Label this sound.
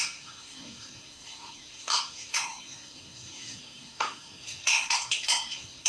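glass and bowl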